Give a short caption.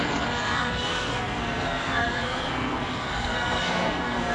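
Radio-controlled Synergy N9 helicopter's O.S. .91 glow engine and rotor blades running hard, the pitch wavering up and down as it flips and pirouettes repeatedly under load.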